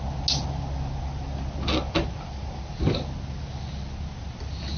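A sharp click about half a second in, then a few soft knocks, from handling a cordless drill and the camper lift's metal parts, over a low steady hum.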